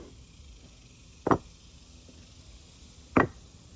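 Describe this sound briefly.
Sharp wooden knocks and taps as the parts of a wooden timberframe model are knocked apart.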